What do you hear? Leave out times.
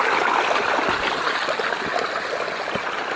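Snowmelt water running and trickling over the rocks of a stony trail that has turned into a small stream, with a few faint clicks.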